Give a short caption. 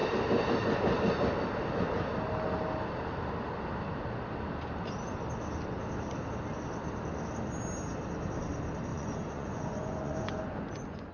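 A bilevel passenger train's cars rolling past over the rails.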